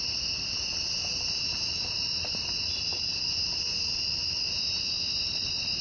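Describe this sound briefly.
Steady high-pitched chorus of night insects, running without a break.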